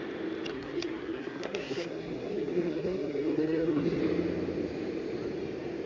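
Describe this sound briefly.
Steady rumble of road traffic, with trucks passing.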